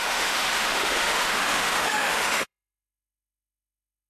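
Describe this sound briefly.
Steady outdoor hiss.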